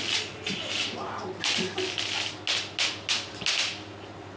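Irregular light taps and scuffs of cat play: a string toy flicked and dragged over a wooden floor as cats bat at it, with the sharp taps coming thicker in the second half.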